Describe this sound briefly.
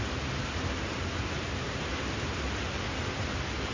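Steady, even hiss with no clear pattern.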